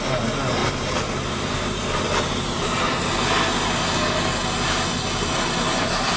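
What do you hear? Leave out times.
Gas welding torch hissing and crackling steadily as a new exhaust pipe is welded in place under a car.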